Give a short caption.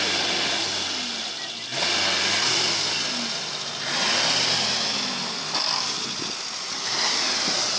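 Suzuki SJ 4x4's engine revving up and falling back several times as it drives through loose sand.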